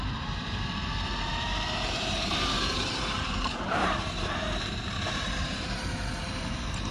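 Arrma Infraction V2 RC car on 8S power, its brushless motor whining and gliding up and down in pitch as the car speeds and turns, loudest as it passes close about three and a half seconds in.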